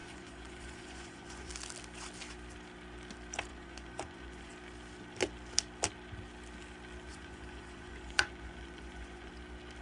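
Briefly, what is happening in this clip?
Green slime mixed with instant snow being squeezed, stretched and pressed by hand, giving scattered sharp pops and a sizzly crackle.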